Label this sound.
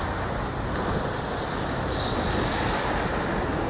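vehicle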